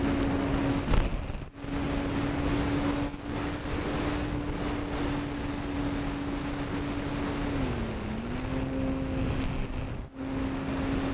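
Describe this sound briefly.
E-flite Apprentice's electric motor and propeller running at a steady high pitch, heard from a camera on the plane over constant wind rush.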